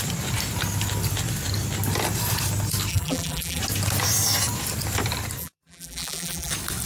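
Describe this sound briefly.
People eating grilled beef: faint chewing with scattered small clicks and taps of utensils and bowls, over a low steady hum.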